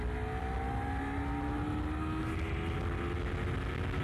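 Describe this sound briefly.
Honda CBR250RR's 250 cc parallel-twin engine accelerating hard in Sport+ mode, heard from the rider's seat.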